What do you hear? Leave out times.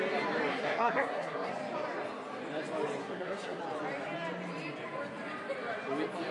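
Indistinct chatter of several people talking at once, with no single voice clear.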